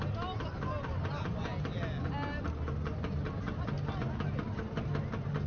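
Motor scooter engines idling with a steady low rumble, with voices talking in the background.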